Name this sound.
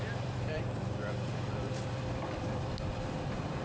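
vehicle engine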